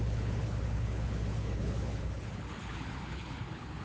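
Wind buffeting the microphone over the low, steady rumble and water rush of a motor yacht under way, easing a little partway through.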